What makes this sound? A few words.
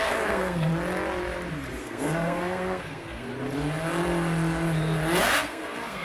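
car engine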